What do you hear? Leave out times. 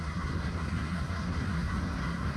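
Boeing B-17 Flying Fortress's Wright R-1820 Cyclone radial engines at start-up and idle.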